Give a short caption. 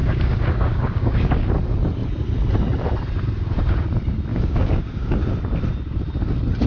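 A 125 cc motorcycle running on the move, its engine a steady rumble under wind noise buffeting the microphone.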